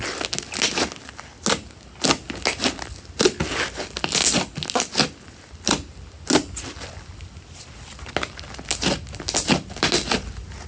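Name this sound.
slime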